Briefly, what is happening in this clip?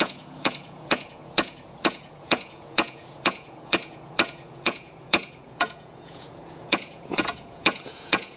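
A hand hammer strikes a steel rebar pin again and again, driving it into the ground by hand.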